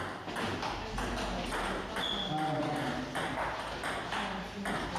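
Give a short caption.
Table tennis balls being struck by paddles and bouncing on the tables in quick, irregular clicks during doubles rallies, with men's voices talking underneath.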